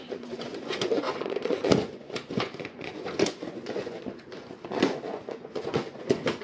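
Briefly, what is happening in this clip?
Clear plastic blister tray of an action figure's packaging being handled and pulled free, crinkling and clicking with several sharp snaps.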